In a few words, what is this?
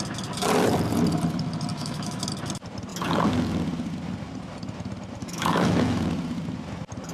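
motorcycle exhaust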